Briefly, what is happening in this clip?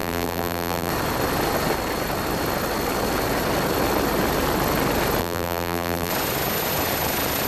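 Steady helicopter engine and rotor noise.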